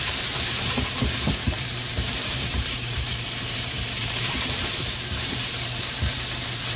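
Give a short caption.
Sliced pork belly sizzling in oil in a frying pan, stirred with a plastic spatula.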